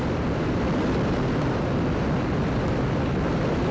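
TVS NTORQ 125 XT scooter running flat out at about 92 to 94 km/h, near its top speed: a steady rush of wind and engine noise from its single-cylinder engine, heard from the handlebar.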